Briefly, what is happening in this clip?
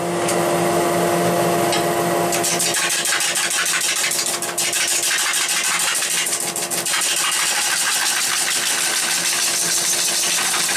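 Wood lathe turning a walnut log between centres while a gouge roughs it down: a rapid, even rattle of the tool biting the still-uneven blank with each turn, over the lathe's steady motor hum.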